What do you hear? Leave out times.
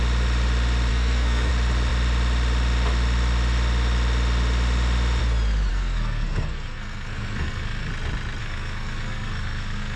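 Kubota tractor's diesel engine running steadily at high revs.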